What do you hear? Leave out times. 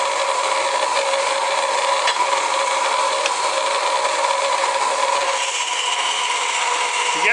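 Gas-fired live-steam model locomotive under steam on a stand.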